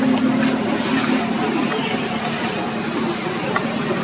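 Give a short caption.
A steady, high-pitched insect chorus, one even buzz that holds without a break, with a few short high chirps over it.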